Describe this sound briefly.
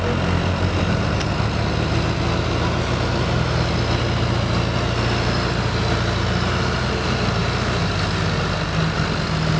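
Farm tractor's diesel engine running steadily under load as it drives a rotary tiller through wet paddy mud.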